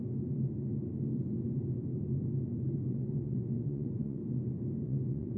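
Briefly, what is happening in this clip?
Steady cabin noise of a jet airliner in flight, heard from inside the cabin: an even, low rumble of engines and airflow that holds the same level throughout.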